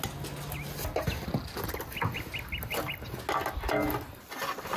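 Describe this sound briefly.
Birds calling in the background: two fast runs of rattling notes.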